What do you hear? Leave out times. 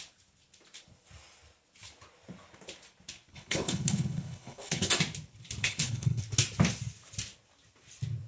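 A Dogue de Bordeaux puppy scrambling on a vinyl kitchen floor: scattered claw clicks.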